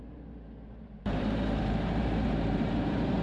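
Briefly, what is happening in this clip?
TYM 574 compact tractor's diesel engine running steadily while pulling a hay rake through the field.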